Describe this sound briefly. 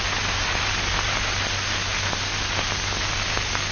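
Worn soundtrack noise of an old 1940 film: a steady hiss over a low hum.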